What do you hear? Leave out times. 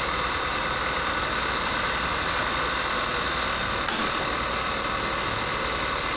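Homecraft table saw running.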